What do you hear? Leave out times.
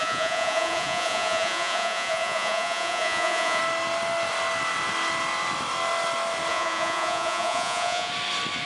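Swing-blade sawmill's circular saw running with a steady high whine over a dense hiss as it cuts a pine log.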